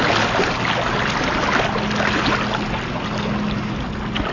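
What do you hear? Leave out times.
Small waves lapping and washing against a rocky lakeshore, surging louder a few times, over the steady low drone of motorboat engines out on the lake.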